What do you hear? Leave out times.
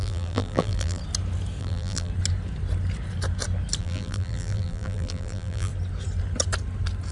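Chewing and eating sounds of two people eating chicken curry and rice by hand: scattered wet clicks and smacks, over a steady low hum.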